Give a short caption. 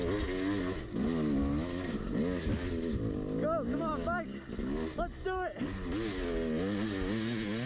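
Yamaha YZ250 two-stroke dirt bike engine, ridden hard, its pitch rising and falling over and over as the throttle is worked. The throttle is chopped briefly a few times.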